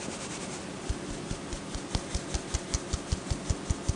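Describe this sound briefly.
Flour being sifted through a fine-mesh stainless steel sieve into a stainless bowl. A soft hiss of the sieve being shaken comes first.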